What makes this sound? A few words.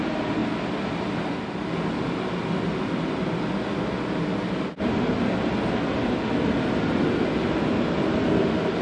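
mechanical noise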